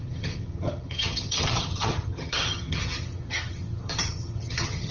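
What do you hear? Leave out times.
Light kitchen clatter of a knife and utensils knocking and clinking on a cutting board and counter while garlic cloves are prepared.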